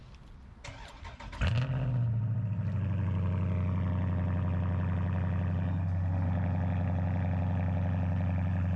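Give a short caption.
2018 Dodge Charger R/T Scat Pack's 392 (6.4-litre) Hemi V8 cold-started through its exhaust.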